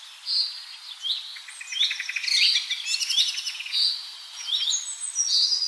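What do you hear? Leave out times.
Small birds chirping and twittering in quick trills, many calls overlapping.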